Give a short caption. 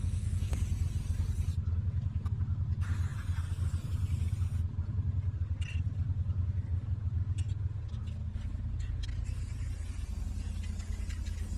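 ATV engine running steadily as it is ridden.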